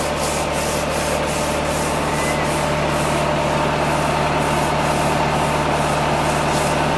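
A charpai's woven surface being scrubbed by hand with a brush in quick, repeated strokes, about three a second. Under it, water gushes from a tubewell pipe into a tank, and the belt-driven pump hums steadily.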